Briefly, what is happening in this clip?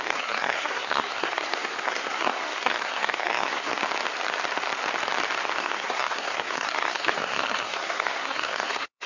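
Steady rain falling, a dense even hiss with a few separate drop ticks here and there.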